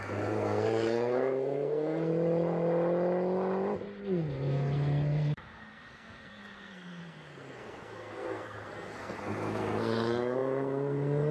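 Two Mini Cooper race cars, one after the other, accelerating hard out of a hairpin. Each engine note climbs steadily for about three to four seconds, drops sharply at an upshift, then climbs again. The first car's sound cuts off suddenly just before five and a half seconds in, and the second car starts its run about seven and a half seconds in and shifts near the end.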